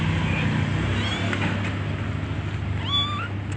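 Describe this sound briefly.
Very young kittens meowing: about five or six short, thin, high cries spread through.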